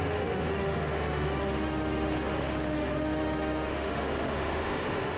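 Heavy machinery engines of an excavator and a John Deere skid loader running steadily under load as the excavator's bucket pushes the skid loader, stuck in slick marsh mud, to free it. A whine over the engine note dips slightly in pitch in the first two seconds, then holds steady.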